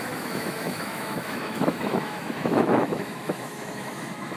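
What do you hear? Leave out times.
Wind buffeting the microphone in repeated gusts over a steady outdoor rumble.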